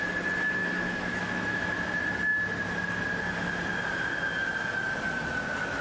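Small replica steam locomotive hissing loudly as steam blows out around its wheels, with a steady high tone over the hiss that sags slightly in pitch toward the end. The sound starts abruptly just after the beginning.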